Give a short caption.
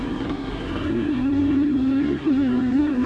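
Off-road dirt bike engine being ridden on a dirt trail.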